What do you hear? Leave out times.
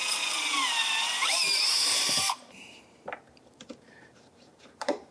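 Cordless drill boring holes through the plastic bottom of a Pelican case.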